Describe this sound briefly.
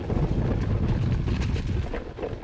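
Wind buffeting a GoPro's microphone on a mountain bike in motion, mixed with tyre noise and the bike rattling and clicking over the trail.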